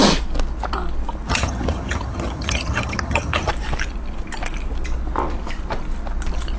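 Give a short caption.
Close-miked eating sounds: chewing and biting on tteokbokki rice cakes and ramen noodles, with many short sharp clicks scattered throughout. A steady low hum runs underneath.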